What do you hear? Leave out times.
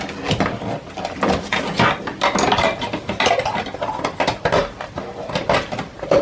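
Irregular clicks, rattles and knocks of plastic connectors, cables and the sheet-metal drive cage being handled and closed inside a small-form-factor desktop PC case.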